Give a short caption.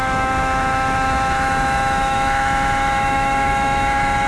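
Yamaha FZ6 Fazer 600 inline-four with a straight-through 'só o cano' exhaust (no muffler) running under way at high, nearly steady revs, with wind rush on the microphone.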